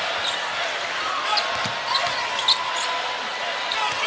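Arena crowd murmuring steadily, with a basketball being dribbled on the hardwood court.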